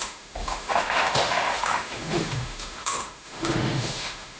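A person sitting down in a mesh office chair and handling a plastic food tub: irregular knocks, rattles and creaks.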